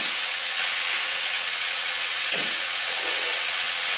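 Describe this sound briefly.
Minced beef with peppers, spring onions and tomatoes sizzling steadily in a frying pan, stirred and scraped with a plastic spatula.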